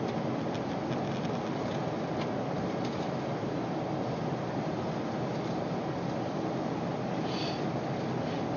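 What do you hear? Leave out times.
Steady cabin noise inside a Boeing 747-8I airliner in descent: the drone of its GEnx turbofan engines and the airflow rushing past the fuselage.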